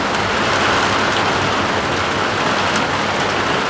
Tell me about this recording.
Heavy rain, Thunderstorms, Zoom H2n MS +XY